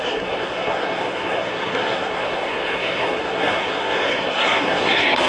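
Steady ballpark crowd murmur with a few raised voices from the stands, then a single sharp crack of a bat hitting the ball hard for a foul, near the end.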